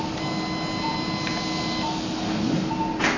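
Operating-room equipment: a steady hum with a short beep about once a second, a higher steady tone held for a second or two, and a brief rustle near the end.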